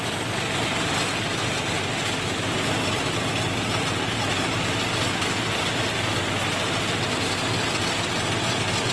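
Engine-driven portable rice thresher running steadily as bundles of rice stalks are fed into it.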